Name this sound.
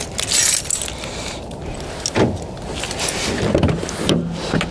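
handling noise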